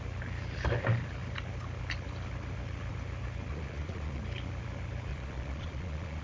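Steady low electrical hum and hiss from a webcam microphone, with one brief louder sound about half a second in.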